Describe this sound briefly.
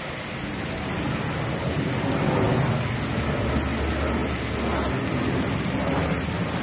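Waterfall: water falling in many streams and drips down a mossy rock face and splashing into a pool, a steady rush of water.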